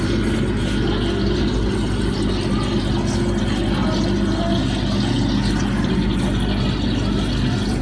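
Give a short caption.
Aquarium filter running: a steady trickle of moving water over a low, even hum.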